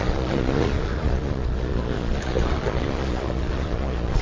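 Steady wind buffeting the microphone, with sea washing against a rock breakwater underneath.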